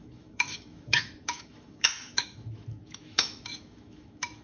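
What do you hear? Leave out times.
Metal cutlery clinking against a bowl while raw shrimp are stirred and mixed with seasoning.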